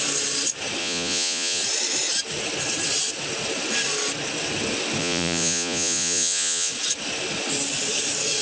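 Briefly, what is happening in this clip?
Band saw running and cutting a curved line through plywood, a steady hissing cut that drops briefly a few times.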